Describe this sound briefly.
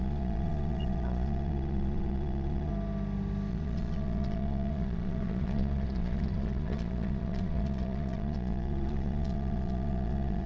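Yanmar mini excavator's diesel engine running steadily under the cab.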